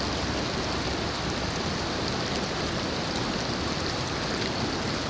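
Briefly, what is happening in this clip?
Water rushing over a small rock dam: a steady, even rush.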